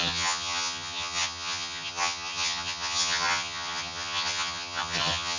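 Dachshund puppies lapping and smacking at soft porridge, their first solid food: an irregular string of short wet clicks and smacks.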